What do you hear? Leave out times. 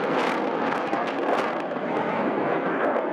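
Jet engines of a Panavia Tornado in a low flypast, a loud rushing roar as it climbs away.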